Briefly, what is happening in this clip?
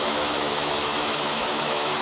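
The Garrett TPE331 turboprop engines of a BAe Jetstream taxiing, a loud, steady propeller drone with engine whine that holds an even pitch.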